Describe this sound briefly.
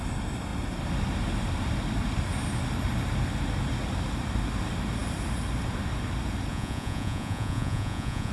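Steady low rumble of outdoor background noise with no distinct events, and a few faint high chirps.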